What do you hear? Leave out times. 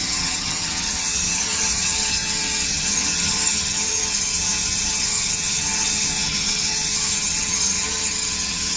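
Dremel rotary tool with an abrasive cut-off disc cutting through a screw on a stepper motor's end bell: a steady high motor whine with grinding hiss.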